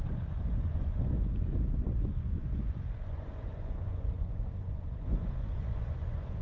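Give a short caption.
Car driving.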